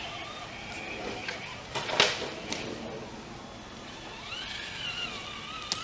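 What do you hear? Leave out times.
RC crawler truck's electric motor and gears whining as it climbs, the pitch rising and falling with the throttle.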